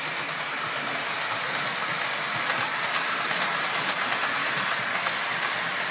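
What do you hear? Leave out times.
A model railway locomotive running along the layout's track: a steady whirr with many small clicks of wheels over the rails.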